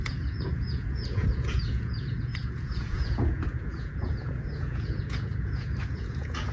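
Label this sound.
bird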